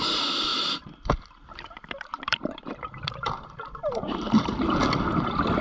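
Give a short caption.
Scuba diver breathing through a regulator underwater.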